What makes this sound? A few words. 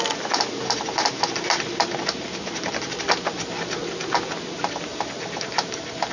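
clicks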